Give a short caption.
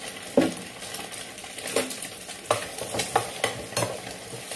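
Food sizzling in a frying pan, with a spoon scraping and clinking against the pan again and again as it is stirred, while a batch of Maggi noodles is being cooked.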